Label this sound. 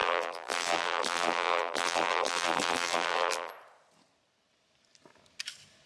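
pistol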